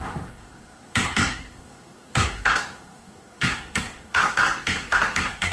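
Computer keyboard keys being typed: a few separate keystrokes, then a quicker run of clicking in the second half as a number is keyed in.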